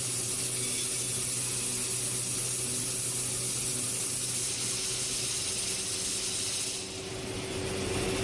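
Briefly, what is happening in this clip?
Automated laser tube-cutting and polishing machine running.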